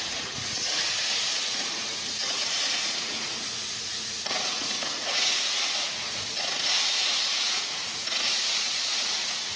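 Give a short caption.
Air carbon arc gouging on a steel plate seam.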